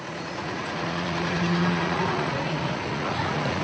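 Road traffic noise with a heavy vehicle's engine running. It fades in from silence, grows louder over the first two seconds, then holds steady.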